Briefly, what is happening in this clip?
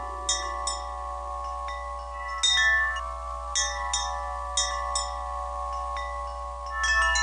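Wind chimes ringing: scattered single strikes, each leaving long ringing tones.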